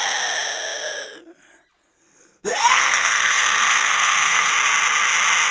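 Man's vocal fry scream, a distorted metal scream: one scream already under way slides down in pitch and dies away about one and a half seconds in, and after a short pause a second one starts about two and a half seconds in and is held on one note, stretched out.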